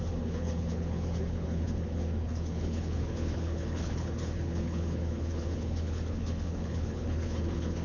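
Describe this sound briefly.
New Holland grape harvester running steadily while picking, heard from inside its cab: a constant low engine drone with a fine mechanical clatter over it.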